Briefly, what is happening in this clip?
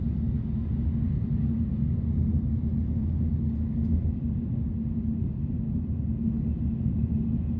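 Cabin noise inside a Shinkansen bullet train running at speed: a steady low rumble.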